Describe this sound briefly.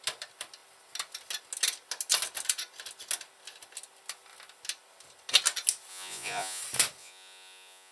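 Irregular light metallic clicks and taps of pliers doing up nuts on the metal chassis of a Sky+ HD receiver.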